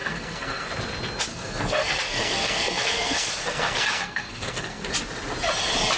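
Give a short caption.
Southern Railway 2-8-0 steam locomotive No. 630 heard from inside its cab while under way: a loud, steady hiss of steam and working machinery.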